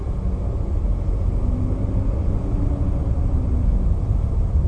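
Steady low rumble of a car's engine and road noise picked up by a dashcam inside the moving car, with a faint engine tone.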